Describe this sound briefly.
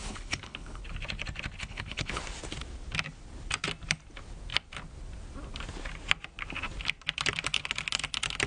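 Typing on a mechanical keyboard with brown (tactile) switches: quick runs of keystroke clicks with a few short pauses.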